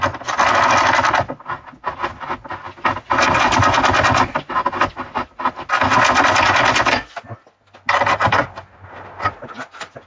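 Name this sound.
metal scraping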